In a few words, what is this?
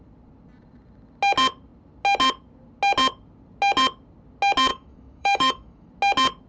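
radio alert alarm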